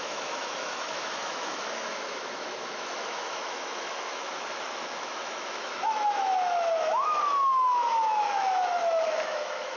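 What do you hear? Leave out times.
A siren on a Union Pacific hi-rail truck wailing in falling sweeps.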